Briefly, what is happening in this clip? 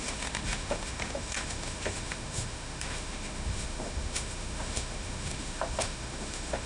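A sheet of paper being folded and creased by hand: faint, irregular rustling and crinkling, with short sharp clicks as the folds are pressed flat.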